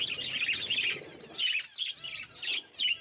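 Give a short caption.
Several budgerigars chirping and chattering busily.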